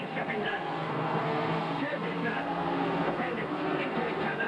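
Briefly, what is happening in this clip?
Engines of several banger racing cars running and revving together as the pack races round the track, with people's voices mixed in.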